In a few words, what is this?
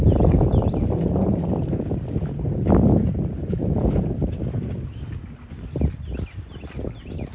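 wind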